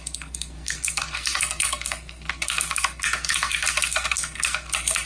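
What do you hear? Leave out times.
Continuous typing on a backlit computer keyboard: dense, quick runs of key clicks broken by short pauses.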